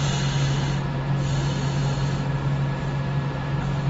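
Two short breaths through the nose into a close microphone, hissy and high, about a second apart, over a steady low electrical hum.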